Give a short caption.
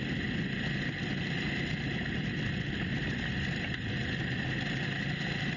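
KTM 950 Adventure S's V-twin engine pulling the bike along a dirt track at a steady pace.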